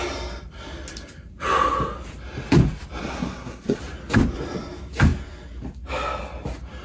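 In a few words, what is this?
breathing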